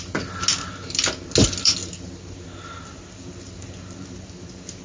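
A few light metallic clicks and taps in the first two seconds as a padlock and lock picks are handled, then near silence with only faint ticks while a rake works in the lock.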